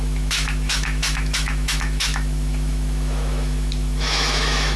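Pump sprayer of a plastic bottle of Pink Cactus Serum Mist face spray. First comes a quick run of about eight short puffs, then two longer sprays of mist near the end.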